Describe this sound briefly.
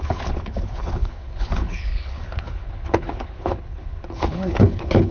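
Gloved hands rummaging under the carpeted trunk liner of a police car: irregular scrapes, rustles and small knocks as the carpet and parts underneath are pulled and shifted. A steady low rumble of wind on the microphone runs underneath.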